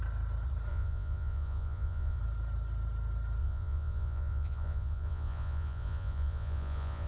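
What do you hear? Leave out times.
Straight-axle Toyota 4Runner on 37-inch tyres crawling in low gear.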